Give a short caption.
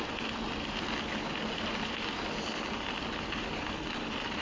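Steady riding noise from a bicycle on the trail: wind on the microphone and tyres rolling over the trail surface.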